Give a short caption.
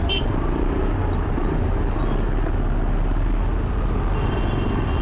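Motorcycle being ridden along a road: its engine runs steadily under heavy wind noise on the microphone. A few brief high tones come through now and then.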